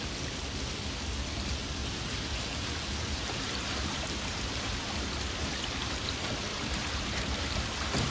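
River rapids rushing: a steady, even wash of water noise that grows a little louder near the end.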